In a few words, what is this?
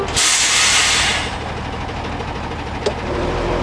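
log truck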